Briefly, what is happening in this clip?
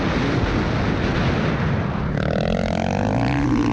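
Dirt bike engine running hard, its revs rising and falling repeatedly through the gears, heard from the rider's helmet.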